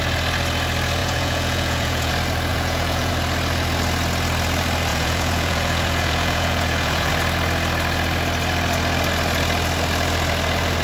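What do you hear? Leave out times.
Massey Ferguson 254 DI Dynatrack tractor's diesel engine running steadily under load while pulling a rotavator at full tilling depth.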